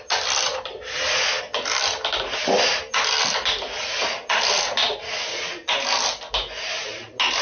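Hand ratchet wrench clicking through repeated back-and-forth strokes, roughly one or two a second, while tightening connecting-rod bolts on an engine short block.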